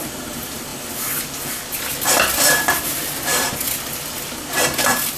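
Pastry brush painting a thin chickpea-flour batter onto a hot stainless-steel pan set over a pot of boiling water: a few short scrubbing brush strokes in the second half, with a light sizzle and a faint ring from the metal pan, over the steady hiss of the boiling water below.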